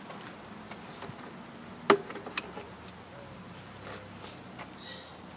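Light clicks and handling noises as the air filter cover on the mower's Briggs & Stratton engine is opened and the foam air filter taken out, the sharpest click about two seconds in. Faint bird chirps behind.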